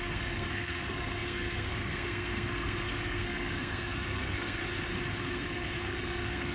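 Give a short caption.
Steady background hum and hiss of room noise.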